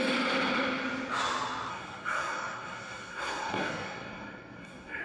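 Five sharp sounds, one with each rep of a loaded barbell incline bench press, each fading over about a second; the first is the loudest.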